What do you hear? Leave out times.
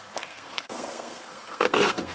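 Scattered light knocks and scrapes over a faint background.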